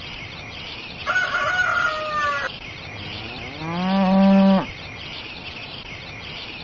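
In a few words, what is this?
animal calls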